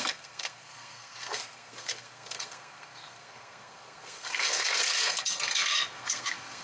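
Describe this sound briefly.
Steel floor jack being lowered and pulled out from under the car: scattered metallic clicks and clanks.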